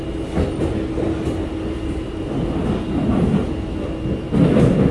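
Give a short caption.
Interior sound of a moving SMRT C751B metro train.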